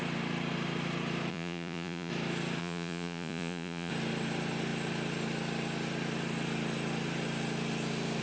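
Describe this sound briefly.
Woodland Mills HM130 Max bandsaw sawmill's gas engine running steadily while the blade is pushed through a small log.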